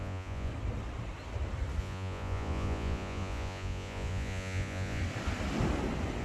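Small waves breaking and washing up a sandy beach, with wind buffeting the microphone. The surf grows louder about four seconds in.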